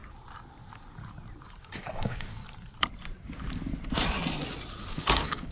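Casting with a spinning rod and reel: a few sharp clicks from the reel, then about a second of hissing as the rod is swung and the line pays out off the spool.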